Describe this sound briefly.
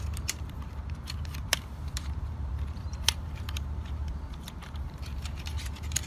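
Aluminium leg tubes of a Trekology YIZI GO folding camping chair being pulled apart and folded into the hub: irregular light metal clicks and clacks, over a low steady hum.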